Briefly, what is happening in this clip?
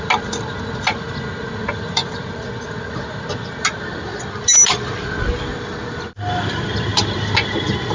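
Scattered metallic clicks and taps from hand tools working on a rear drum brake's wheel cylinder and its brake-pipe fitting, over a steady background hum.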